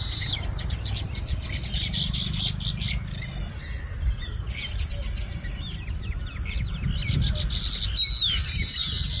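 Weaver birds chirping and chattering in a quick series of short calls, with a wheezy high buzz at the start and again near the end. A low steady rumble runs underneath.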